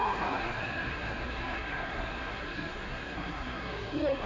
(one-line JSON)
{"title": "中正區黎明里, Taipei City - To MRT station", "date": "2014-04-03 13:57:00", "description": "Walking To MRT station, Traffic Sound, The crowd", "latitude": "25.05", "longitude": "121.52", "altitude": "22", "timezone": "Asia/Taipei"}